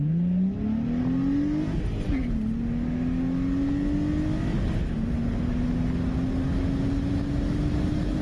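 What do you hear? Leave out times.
Sports sedan's engine during a full-throttle launch, heard from inside the cabin. The revs are held steady for a moment.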